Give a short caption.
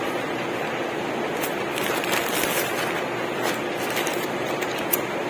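Plastic courier mailer bag crinkling and rustling as the folded cloth inside is pulled out of it: a handful of short crackles scattered through, over a steady background hiss.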